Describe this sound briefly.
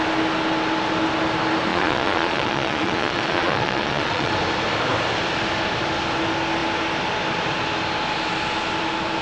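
Boeing 737-800 jet engines at takeoff power during the takeoff roll and lift-off.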